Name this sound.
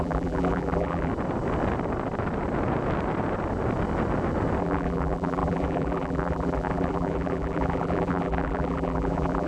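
wind noise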